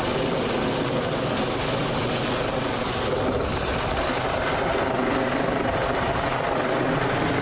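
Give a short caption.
Coast Guard rescue helicopter hovering close overhead during a basket hoist, its rotor and engine noise steady and loud.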